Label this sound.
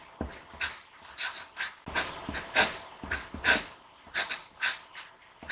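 glass pen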